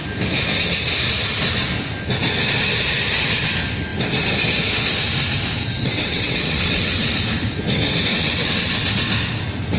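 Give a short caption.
Double-stack container freight cars rolling past at close range: a steady rumble of steel wheels on rail.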